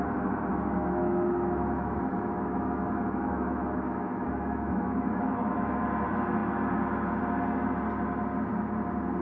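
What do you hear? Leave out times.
Gongs sounding together in a gong bath.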